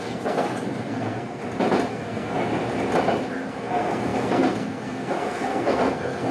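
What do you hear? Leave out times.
Kintetsu electric commuter train running along the line, heard from inside the front car: wheels clicking over rail joints above a steady running hum.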